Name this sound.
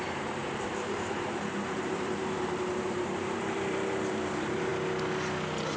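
traffic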